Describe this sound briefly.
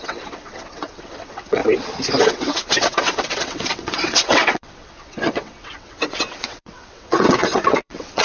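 Clanks, knocks and scrapes of hand tools and metal engine parts being handled, in short bursts with quieter gaps between.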